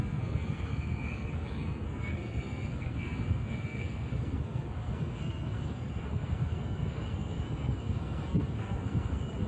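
Steady low rumble of a car ferry under way, heard from its deck: engine drone mixed with the rush of water along the hull.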